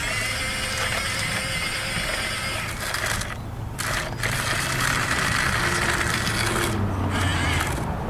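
Sand being scooped and poured with a toy shovel into a toy dump truck's bed: a continuous crunching, scraping hiss that breaks off briefly a few times between scoops.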